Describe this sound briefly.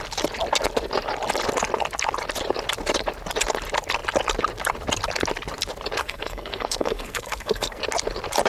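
Close-miked eating sounds: wet chewing and sharp lip and mouth smacks of a person eating fried rice and chicken in thick gravy by hand, with many quick clicks.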